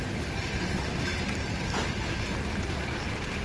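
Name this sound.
train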